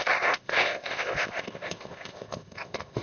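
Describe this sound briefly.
A washcloth rubbing a metal pendant, buffing it dry after a baking-soda scrub. The rubbing strokes are mixed with small clicks and knocks.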